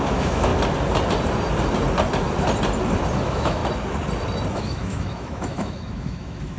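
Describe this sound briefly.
Passenger train hauled by the 1926-built steam locomotive G42 passing close by. It grows louder as it approaches.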